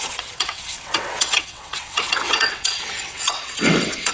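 Irregular metallic clicks and clinks of hand tools on bolts and brackets in a car's engine bay as a bolt is loosened.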